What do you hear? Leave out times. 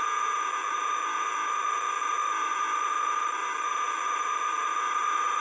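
Sony TC-110B cassette recorder's play key clicking down.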